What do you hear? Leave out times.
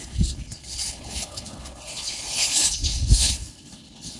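A blade scraping and cutting into a packed sand tower: a run of short scrapes.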